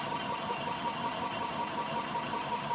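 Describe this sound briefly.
JOYSUNG FDG4500 hydraulically driven circular milling machine facing a large steel flange: a steady mechanical running with a high whine and a fast fine chatter from the milling cutter cutting steel.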